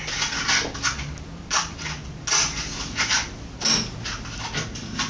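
Gas stove being lit under a pot: a scattered series of sharp clicks and light knocks, the two loudest a little after the middle and about a second later, the last with a short metallic ring.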